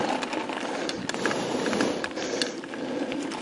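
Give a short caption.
Mountain bike ridden fast over a rough, stony dirt trail: its tyres crunch on loose gravel while the bike clatters and knocks irregularly over bumps and rocks.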